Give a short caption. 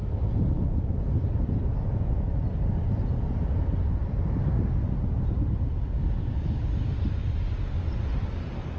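Car cabin noise while driving: a steady low rumble of engine and tyres on the road.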